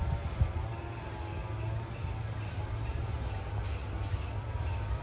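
Steady, high-pitched insect trilling in the background, with a low rumble underneath.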